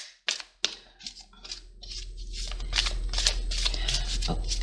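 Oracle cards being shuffled by hand: quick, irregular card-on-card slaps and riffles. A steady low hum comes in about two seconds in.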